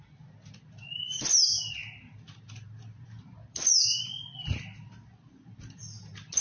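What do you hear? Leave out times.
Female white-eye (pleci) calling over and over.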